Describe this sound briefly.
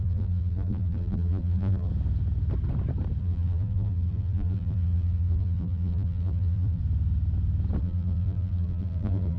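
Cruiser motorcycle engine running steadily at an even cruising speed, heard from the rider's seat, with wind buffeting the microphone in short gusts.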